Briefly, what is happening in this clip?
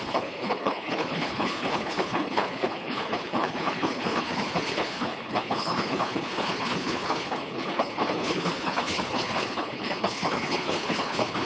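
Container freight train's flatcars rolling past as the train pulls out, wheels clattering steadily over the rail joints with many sharp clicks.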